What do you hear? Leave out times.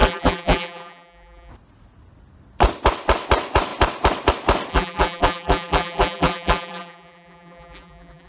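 Semi-automatic pistol fired in rapid strings.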